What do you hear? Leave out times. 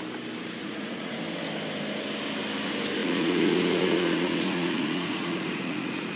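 A motor vehicle's engine passing by.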